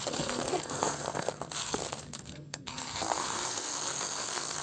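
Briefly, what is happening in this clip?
Hard gumballs clattering against a metal scoop and the cardboard box as they are scooped up and poured back in a rattling stream.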